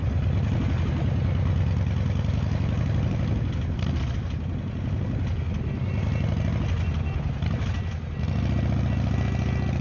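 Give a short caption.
A car driving over a bridge.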